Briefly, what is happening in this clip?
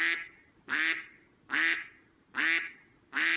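Iguana hissing.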